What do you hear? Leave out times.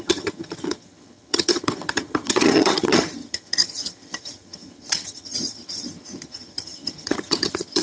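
Broken slate pencil pieces clattering and scraping against each other and the plastic box as a hand rummages through them and picks some up. It comes in irregular bursts of clicking, with quiet gaps between.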